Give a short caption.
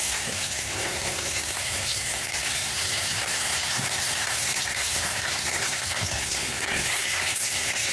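Syrniki (cottage-cheese pancakes) sizzling in oil in a nonstick frying pan, with a steady hiss and now and then a short tap or scrape of a plastic spatula as they are turned over.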